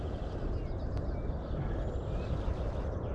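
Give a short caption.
Wind noise on the microphone.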